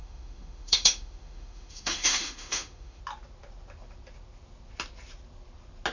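Kitchen clatter of utensils, a pot and spice jars with their lids being handled. There is a sharp knock about a second in, a short rattle around two seconds, then a few lighter clicks.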